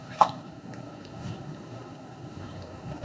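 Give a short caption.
Beer being poured from an aluminium can into a stemmed glass goblet: a faint, steady splash of liquid.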